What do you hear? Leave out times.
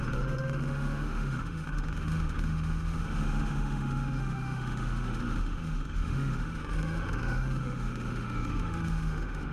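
Honda NT700V Deauville's V-twin engine under way, its note rising and falling with throttle and gear changes, mixed with low wind rumble.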